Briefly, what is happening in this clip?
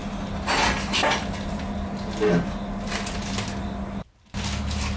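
Scattered metal clanks and clinks as a plastic-wrapped engine is handled and mounted on a steel engine stand, with the wrap crinkling, over a steady low hum.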